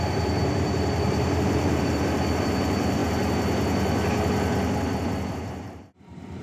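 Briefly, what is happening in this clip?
GMU-30 diesel-electric locomotive running light: a steady engine drone with a thin high whine over it, growing louder as the locomotive comes up close alongside.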